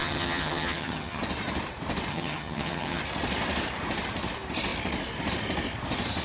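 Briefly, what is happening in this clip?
Steam locomotive approaching.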